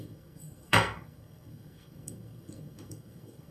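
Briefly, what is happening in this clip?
Plastic flip-lock clips and aluminium leg sections of a tripod being handled while a leg is extended.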